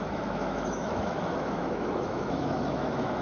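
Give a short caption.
Road traffic: light box trucks, a Hino 300 Dutro among them, driving past close by with engine rumble and tyre noise, among passing motorcycles.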